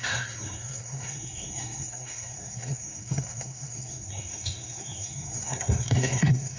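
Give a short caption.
Crickets chirring steadily in the background over a low hum.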